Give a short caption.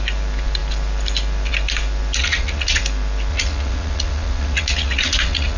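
Typing on a computer keyboard.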